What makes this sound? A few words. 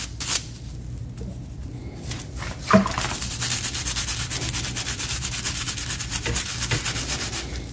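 scrub brush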